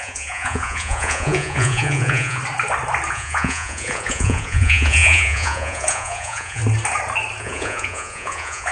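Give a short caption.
Water sloshing and splashing as a person wades through the flooded floor of a mine adit, step after step.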